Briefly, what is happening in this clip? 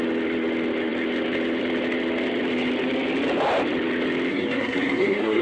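Sport bike's inline-four engine, picked up by a phone inside the rider's helmet while riding, under constant wind and road rush.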